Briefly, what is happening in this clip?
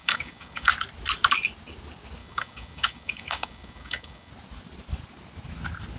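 Irregular small clicks and clacks of a hand working a First Gear rear-loader garbage truck model and setting a miniature trash bin down on pavement.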